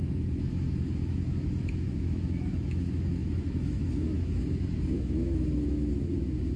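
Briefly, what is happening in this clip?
Sport motorcycle engine idling steadily while stopped in traffic.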